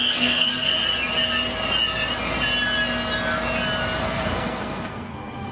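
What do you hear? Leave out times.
Locomotive-hauled regional passenger train at a station.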